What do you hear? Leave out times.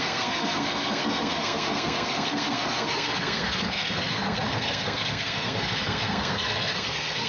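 Large diesel generator engine on a cold start, running loud.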